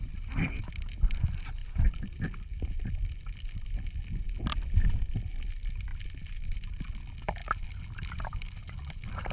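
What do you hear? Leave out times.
Underwater sound of a spearfishing dive: scattered clicks and knocks of the gear.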